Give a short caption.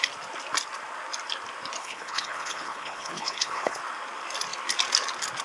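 Bicycle rolling along a path.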